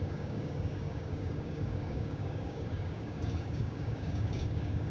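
Steady low rumble of a moving bus's engine and road noise heard inside the cabin, with a few faint light ticks or rattles a little past halfway.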